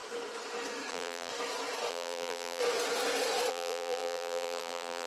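O-gauge three-rail model train running fast on the track, a steady whirring rattle of motor and wheels with a constant hum, growing louder as it passes close and loudest about four seconds in.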